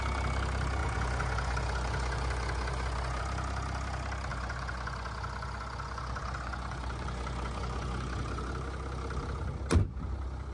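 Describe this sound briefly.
Mercedes-Benz E350d's 3.0-litre V6 diesel idling steadily.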